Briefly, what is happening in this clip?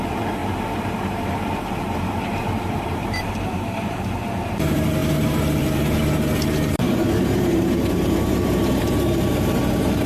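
Large tractor's diesel engine running steadily under load while it pulls a harrow bar.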